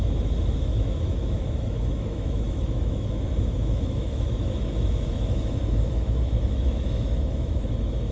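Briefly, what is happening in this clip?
Boeing 777-300ER's GE90 jet engines at taxi idle: a steady low rumble with a faint high whine held throughout.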